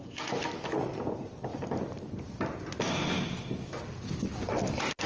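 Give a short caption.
Ratchet load binder being cranked tight on a tie-down chain: irregular metallic clicks and clanks of the ratchet handle and chain links.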